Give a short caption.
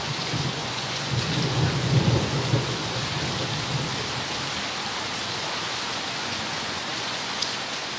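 Heavy downpour: a steady hiss of rain falling on leaves and wet paving.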